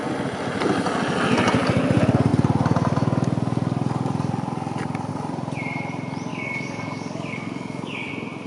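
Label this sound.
motorbike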